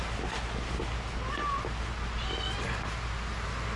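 A cat meowing briefly twice, once about one and a half seconds in and again a second later, over light clicks and rustling from a vinyl sticker sheet being handled and rubbed down onto the board.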